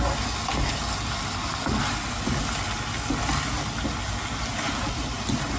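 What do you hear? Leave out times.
Shrimp and vegetable stir-fry sizzling in a non-stick frying pan while a wooden spatula stirs and tosses it, with irregular knocks and scrapes of the spatula against the pan.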